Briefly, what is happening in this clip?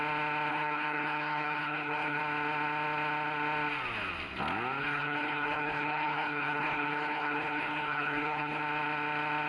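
Small two-stroke engine of a Tanaka 24cc brush cutter running at high revs.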